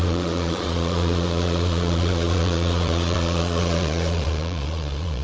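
Long-distance passenger train's coaches rolling past at speed, with a loud, steady low drone from the louvred generator power car at the end of the rake as it goes by.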